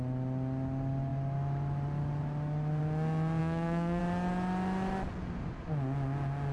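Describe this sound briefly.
Proton Inspira's 4B10 MIVEC inline-four with a Supercircuit aftermarket exhaust, driven on a manual gearbox: it runs at steady, low revs.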